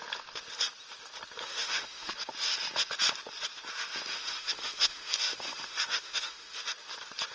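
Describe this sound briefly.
Irregular rustling with many sharp little clicks: handling noise from the camera being picked up and moved about, brushing against grass and the angler's arm.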